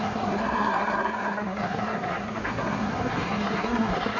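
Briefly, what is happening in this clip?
San Francisco cable car running along its street tracks with a steady rolling noise.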